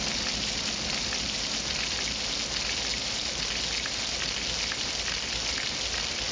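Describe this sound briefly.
A steady, fairly loud hiss like falling rain.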